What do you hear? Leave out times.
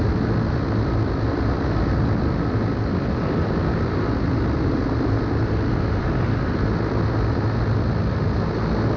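Paramotor engine and propeller running steadily in flight, a constant drone with wind noise over it.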